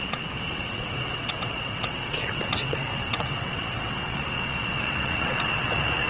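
Night insects, typical of crickets, trilling in one steady high note, over a low distant rumble that swells near the end. A few sharp clicks are scattered through.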